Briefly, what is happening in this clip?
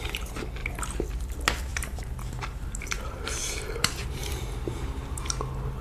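Close-miked chewing of raw cabbage and spicy papaya salad with rice noodles.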